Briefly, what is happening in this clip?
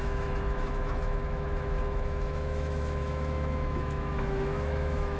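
Hitachi ZX48U mini excavator running steadily, heard from the operator's seat as the arm and bucket work: a constant low engine hum with a steady whine above it.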